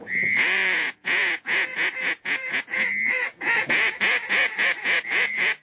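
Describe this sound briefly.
Mallard duck calls blown in long runs of rapid chuckling and quacks, broken by a few short pauses.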